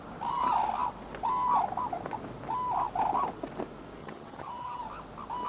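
Red-crowned cranes calling during their courtship dance: a run of short, pitched calls, roughly one a second, with a pause of about a second just past the middle.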